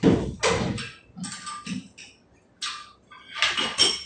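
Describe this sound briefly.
Spanners and bolts clinking and scraping against the steel base frame of a manual treadmill during assembly.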